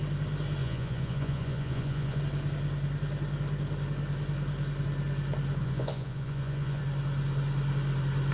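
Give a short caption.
Jeep Cherokee XJ engine running slow and steady in four-low as it crawls over rocks, with a few knocks from the tires and suspension on stone.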